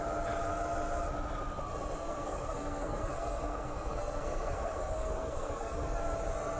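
Burromax electric mini bike's motor whining steadily under way, its pitch sagging and rising slightly with speed, over a low rumble of wind and tyres.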